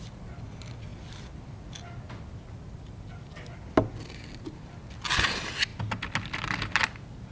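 Small handling clatter over a low steady hum: one sharp click about three and a half seconds in, then a second and a half of quick clicking and rattling as metal alligator clips are rummaged in a plastic box and one is picked out.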